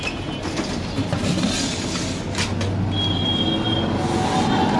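Street traffic noise, with a vehicle engine running close by, and a couple of sharp clinks.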